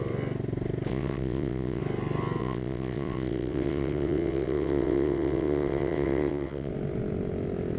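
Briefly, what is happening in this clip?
Small mini motorcycle engine running under way, its note rising and falling repeatedly as the throttle opens and closes.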